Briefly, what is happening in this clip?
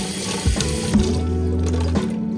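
Kitchen tap running into a stainless steel sink as dishes and a glass lid are rinsed, with sharp clinks of dishware.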